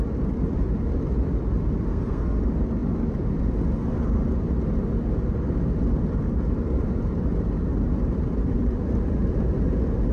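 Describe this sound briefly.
Car driving at a steady speed on a highway: a steady low rumble of road and engine noise.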